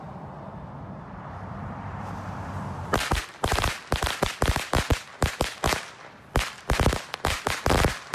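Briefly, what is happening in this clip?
A 50-pack string of Bunker Bombs firecrackers going off.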